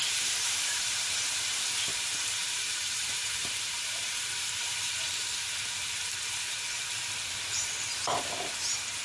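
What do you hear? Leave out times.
Chopped onion tipped into hot oil in a stainless steel pot, setting off a sudden, steady sizzle of frying.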